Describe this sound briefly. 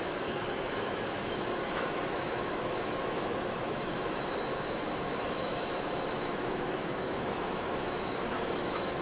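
Jet engines of an Air Do Boeing 767-300ER running steadily as it lands and rolls out along the runway.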